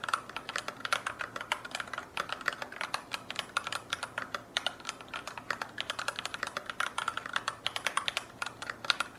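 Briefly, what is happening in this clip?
Steady, fast typing on a Glorious GMMK Pro mechanical keyboard with an aluminum plate, Pinoko switches lubed with Krytox 205 and GMK keycaps.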